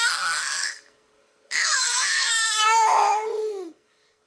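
Baby babbling in high-pitched vocal sounds: one run ends about a second in, then after a short pause a longer one lasts about two seconds, its pitch dropping at the end.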